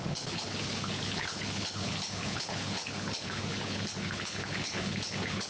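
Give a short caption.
Gram-flour batter dripping through a perforated ladle into a kadai of hot oil, the boondi sizzling as it fries.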